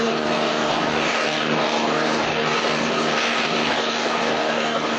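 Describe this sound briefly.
A Bell 206 JetRanger-type turbine helicopter in flight: the two-bladed main rotor chopping steadily over an even engine drone with a thin high whine.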